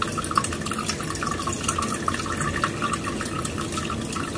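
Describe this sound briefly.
Steady trickling and bubbling of aquarium water, a constant patter of small drips and pops.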